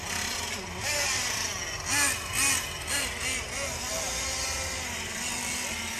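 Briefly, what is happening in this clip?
Radio-controlled off-road cars racing on a dirt track, their motors whining and sweeping up and down in pitch as they accelerate and brake.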